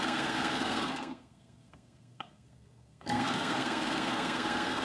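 Serger (overlock machine) running in two short bursts with a pause of about two seconds between, stitching elastic onto a pant waistband.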